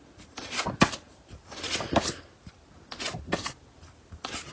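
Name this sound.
index cards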